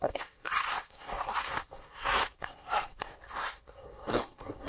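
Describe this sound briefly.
Close-miked biting and chewing of frosty ice cubes: a dense run of crisp crunches as the ice cracks and is ground between the teeth, going on without pause.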